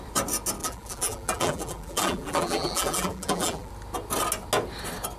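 A hand-cut steel sheet-metal patch being worked into a car's headlight bucket by hand: irregular metallic clicks, taps and scrapes as its edges catch and slide against the bucket's rim.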